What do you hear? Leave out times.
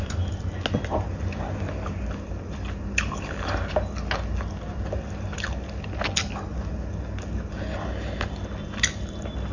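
Close-miked chewing and wet mouth sounds of a person eating rice and chicken curry by hand.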